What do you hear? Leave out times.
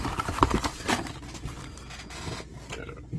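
Cardboard trading-card blaster box being torn open by hand and its foil card packs handled: tearing, rustling and crinkling.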